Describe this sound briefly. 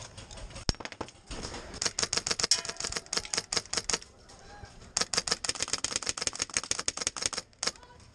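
Airsoft electric guns firing on full auto.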